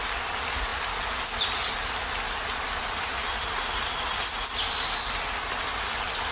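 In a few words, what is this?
rain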